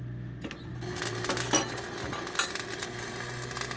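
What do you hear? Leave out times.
Metal clinks and scrapes as an angle grinder's cutting disc, flange nut and spanner are handled, over a steady mechanical hum.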